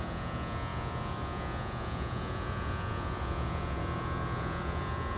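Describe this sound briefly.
Bryant Legacy Line 116B single-stage air conditioner's outdoor condenser unit running.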